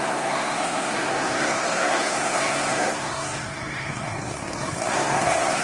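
Small nitro model engine running at a fast steady pitch, then revving up and falling away sharply about two and a half seconds in; it revs up again near the end.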